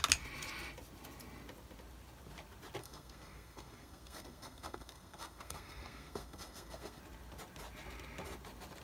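Folded tissue rubbed and dabbed on wet watercolour paper, a faint scratchy rustle. It is loudest in the first second, then comes back as a few short, fainter strokes.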